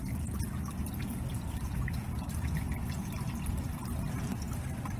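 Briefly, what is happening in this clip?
Water dripping and trickling during rain.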